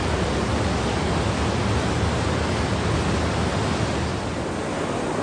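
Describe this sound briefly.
Hydrotherapy pool jets churning the water.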